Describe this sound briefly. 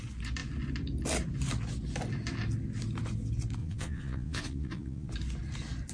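Washi tape being handled at the fingertips: faint paper crinkles and small ticks.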